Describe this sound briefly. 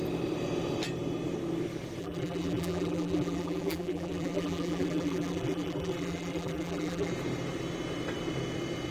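Tractor engine idling steadily, with a few sharp metallic clinks from work on the three-point linkage.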